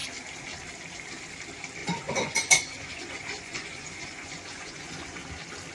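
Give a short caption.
Metal spoon clinking and scraping against a non-stick pot while stirring basmati rice frying in oil and ghee.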